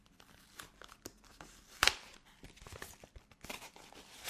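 A packaging pouch being torn open and rustled: scattered crinkles, a sharp loud tear about two seconds in, and more tearing and rustling near the end.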